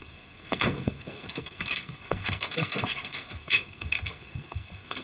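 Cat teaser wand with a pompom toy rustling and tapping as it is waved and dragged about in play: irregular soft rustles and taps, with one sharp click about halfway through.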